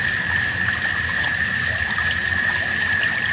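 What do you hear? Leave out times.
Shallow stream water trickling over rocks.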